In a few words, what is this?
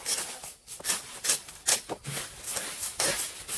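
raking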